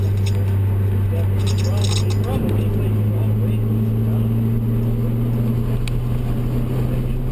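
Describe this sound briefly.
Turbocharged BMW E36 M3's straight-six engine heard from inside the cabin: a steady drone with road and wind noise, its pitch stepping up or down a few times as the revs change.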